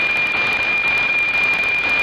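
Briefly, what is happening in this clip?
NOAA-19 weather satellite's APT signal at 137.1 MHz, demodulated by a software-defined radio: a steady high tone at the 2400 Hz subcarrier over loud, even hiss.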